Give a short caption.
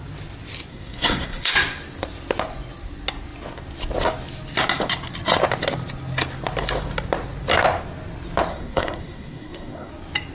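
Irregular knocks and clinks of metal and wood as the old wooden handle scales are prised off a rusty meat cleaver's tang with a flat chisel.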